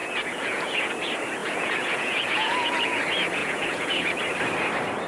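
A large flock of waterbirds calling together, a dense, steady chatter of many small chirps and whistles, with one short wavering whistle standing out about two and a half seconds in.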